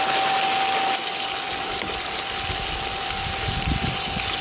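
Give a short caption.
A restored water pump sitting in a stream comes on in three stretches, the last running steadily: a steady motor whine that rises in pitch as it starts, over the loud hiss of a jet of water spraying high into the air. Before the pump starts, a shallow stream trickles and a small bird chirps.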